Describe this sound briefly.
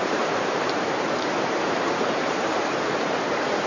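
Fast-flowing river current rushing steadily, a constant even hiss of moving water: the current is running strong.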